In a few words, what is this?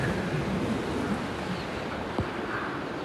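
golf club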